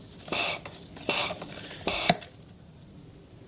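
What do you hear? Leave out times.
Hand-pumped Mityvac fluid extractor being pumped to draw power steering fluid out of the pump reservoir.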